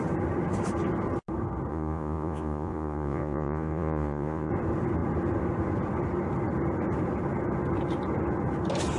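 Semi-trailer truck's diesel engine running steadily at a crawl, heard from inside the cab as an even low hum. The sound drops out for an instant about one and a half seconds in, and a short sharp noise comes near the end.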